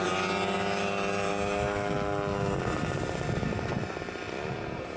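Radio-controlled model airplane engine running at a steady high pitch, then dropping abruptly to a lower, rougher note about three seconds in.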